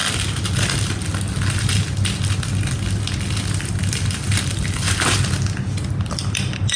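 Plastic packaging crinkling and crackling as a model aircraft's display stand is unwrapped by hand, with a few sharper clicks near the end.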